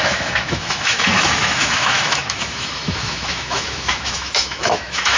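Scattered knocks and clicks of a plastic bucket being handled. Near the end, feed pellets rattle as they pour from the bucket into a wooden trough.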